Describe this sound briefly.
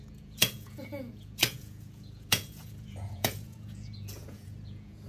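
Machete blade (a Samoan pelu) chopping into the base of a tree trunk.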